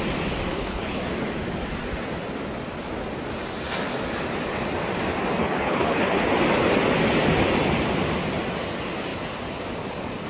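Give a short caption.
Ocean surf breaking on a beach: a continuous rush of waves that swells and eases.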